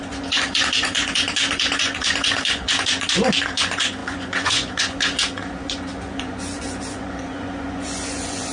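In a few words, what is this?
spray paint can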